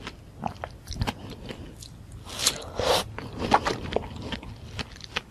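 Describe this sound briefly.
Mouth sounds of biting into and chewing slices of white-fleshed dragon fruit topped with whipped cream: irregular sharp bites and wet chewing.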